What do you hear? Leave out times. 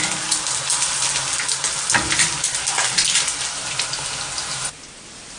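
Fried egg sizzling in hot vegetable oil, the oil crackling with many small quick pops.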